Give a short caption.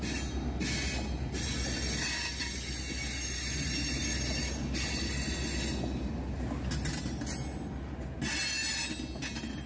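Freight train's tank cars rolling past close by: a steady low rumble of steel wheels on the rails, with high-pitched wheel squeal coming and going in patches.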